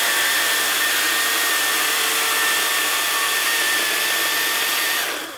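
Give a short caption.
Echo 58V battery-powered chainsaw's electric motor whining as the chain cuts through a log, its pitch sagging and recovering with the load.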